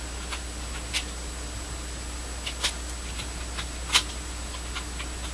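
Computer keyboard being typed on: sparse, irregular keystroke clicks, one louder than the rest near the middle, over a faint steady low hum.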